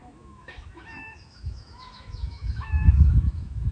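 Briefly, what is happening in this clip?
Domestic fowl calling repeatedly in short clucks.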